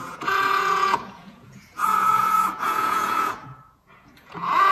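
Cricut Joy cutting machine's motors whirring in four short runs with brief pauses between them, each a steady pitched whine. The machine is drawing in and positioning a sheet of Smart Vinyl by itself and moving its blade carriage across. In the last run the whine rises in pitch as it starts.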